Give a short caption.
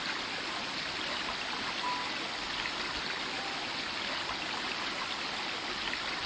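Shallow rocky stream flowing over boulders in small rapids: a steady, even rush and splash of water.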